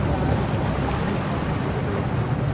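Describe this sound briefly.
A boat's engine running steadily, a low drone under a haze of wind and water noise on the microphone.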